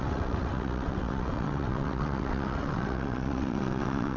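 Small motorcycle riding slowly in city traffic: its engine running under a steady haze of road and wind noise, with the low drone of nearby traffic growing a little louder near the end.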